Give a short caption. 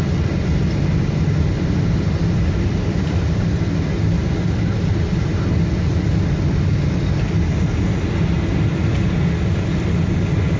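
Steady low rumble inside the cabin of a Boeing 777-200ER on its landing approach, heard beside its GE90 engine: engine and airflow noise, with a faint steady high whine above it.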